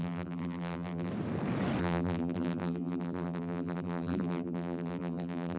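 Gyroplane in cruise flight: a steady low engine and rotor drone, with wind rushing across the open cockpit and swelling in gusts a few times.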